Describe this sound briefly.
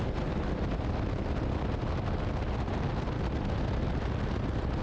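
Steady rushing noise of a helicopter heard from on board: engine, rotor and wind blending into an even, deep roar without pauses.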